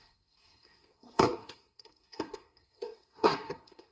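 Hands squeezing and kneading soft, sticky homemade glue slime in a stainless steel mixing bowl: wet squishing in about four separate bursts, the loudest about one and a half seconds in.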